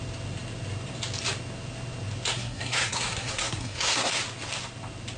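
Glossy magazine pages rustling and swishing as a toddler grabs, lifts and turns them: a run of short crinkles, the loudest about three to four and a half seconds in.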